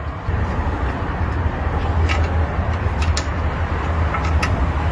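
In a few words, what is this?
wheel bolts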